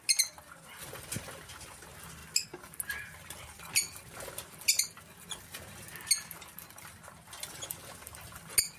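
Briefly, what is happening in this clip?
A mixed flock of lovebirds, Fischer's and masked, giving short, sharp, high-pitched chirps in irregular scattered bursts, with occasional wing flutters.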